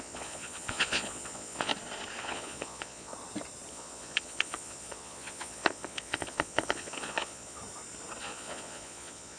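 Steady high chirring of insects, with a cluster of faint, sharp clicks through the middle.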